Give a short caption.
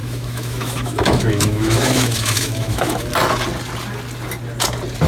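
Computer equipment and cardboard-and-plastic packaging being handled at a desk: scattered clicks, knocks and crinkling over a steady low hum.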